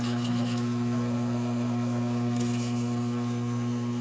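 Taig micro lathe running under its Sherline motor with a steady hum, while a parting blade is hand-fed into a 1-inch 1018 steel bar, close to cutting through. A faint high hiss comes twice, near the start and about halfway.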